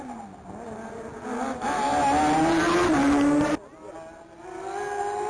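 Rally car engine revving hard with rising pitch, loudest about one to three seconds in, then cut off abruptly. A second rally car engine follows, pulling steadily higher in pitch as it accelerates up the hill.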